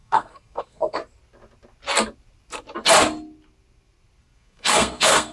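Hand-tool work on the bolts of a small mower engine: light clicks and clinks of a wrench on a half-inch bolt, a louder metal clank with a short ring about two and a half seconds in, and three sharp knocks near the end.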